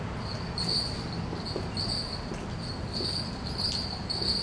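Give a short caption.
Insects chirring outdoors: a thin, high-pitched trill that keeps swelling and fading, over a steady low outdoor rumble, with a few faint clicks.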